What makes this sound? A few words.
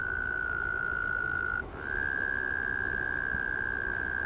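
frog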